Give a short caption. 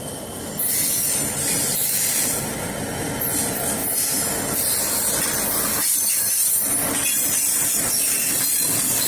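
Norfolk Southern diesel locomotives running light past at close range: engines running, wheels clacking over the rail joints and squealing.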